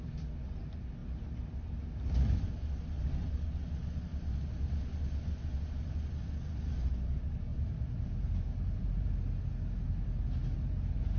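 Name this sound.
bus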